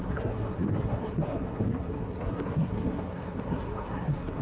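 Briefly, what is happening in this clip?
Wind buffeting the microphone over open sea, with water splashing around an inflatable boat as swimmers climb aboard.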